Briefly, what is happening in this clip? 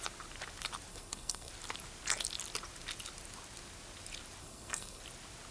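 Close-miked mouth chewing bulgogi gimbap, with its rice, seaweed and crunchy vegetables: faint, irregular small crunches and clicks, a few of them sharper.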